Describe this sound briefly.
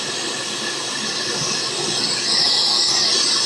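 Hot air rework station blowing with no nozzle fitted.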